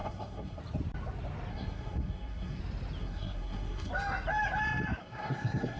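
Rooster crowing once about two-thirds of the way in, a long call broken into a few held notes, after some short clucking calls near the start.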